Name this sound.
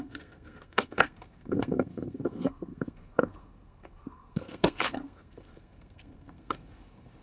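knife chopping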